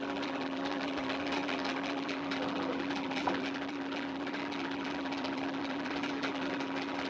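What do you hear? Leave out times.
Woodworking machine running with a steady motor hum.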